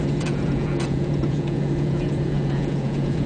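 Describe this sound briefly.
Airbus A320 cabin while taxiing: the jet engines' steady drone at low power.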